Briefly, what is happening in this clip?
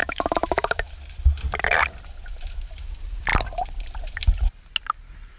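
Sea water splashing and sloshing around a handheld action camera as it dips in and out of the surface, with muffled gurgling while it is under water.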